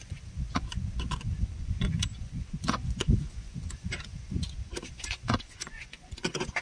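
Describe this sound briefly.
Scissor jack being cranked by hand to lift a car: a string of irregular metallic clicks and clinks as the steel crank rod turns in the jack and rattles against it.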